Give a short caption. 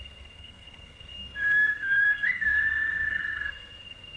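Large-footed wren babbler giving its monotonous, melancholic whistled call.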